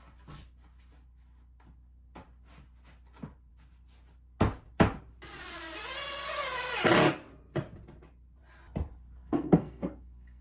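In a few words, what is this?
power tool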